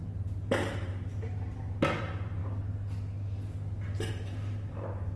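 Sharp knocks and clinks of kitchenware being handled on a hard surface, four of them a second or more apart, as the baked fish's dish is picked up and moved. A steady low hum runs underneath.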